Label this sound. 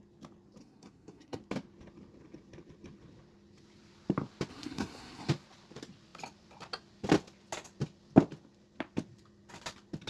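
hand tools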